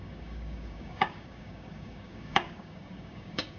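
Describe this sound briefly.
Kitchen knife slicing fresh field mushrooms on a wooden cutting board.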